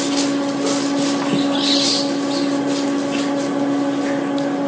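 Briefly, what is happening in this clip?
A steady hum at one constant pitch, like a motor or machine running, over a faint background hiss.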